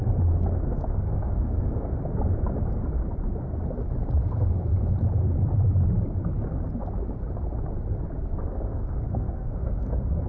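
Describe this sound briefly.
Underwater ambience.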